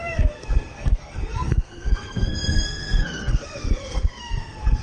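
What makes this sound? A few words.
footsteps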